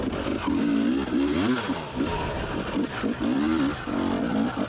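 Enduro dirt bike engine revving up and down under hard riding, its pitch rising and falling many times as the throttle is opened and closed.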